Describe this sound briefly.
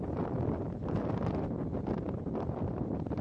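Wind buffeting the camera's microphone.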